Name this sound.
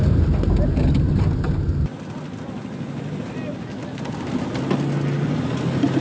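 jeep engine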